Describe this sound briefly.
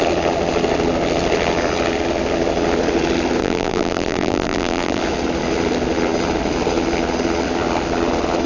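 Light turbine helicopters running steadily: the whine of the turbines and the beat of the rotors as one helicopter hovers low to land on the pad.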